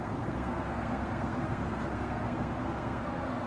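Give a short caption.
Steady cabin noise of a Boeing 757 in flight: the even rush of engines and airflow with a faint low hum.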